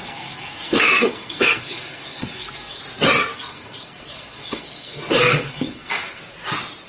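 A young man coughing repeatedly, about six coughs in four bouts one to two seconds apart. It is the persistent cough of a character who will be diagnosed with tuberculosis.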